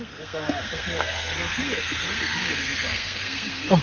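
Zipline trolley running along a steel cable: a steady whirring hiss that swells over the first second as the rider comes overhead, with voices murmuring beneath.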